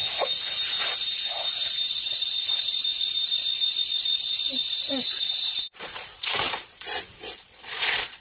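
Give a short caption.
Steady, high insect chorus with a fast shimmering pulse.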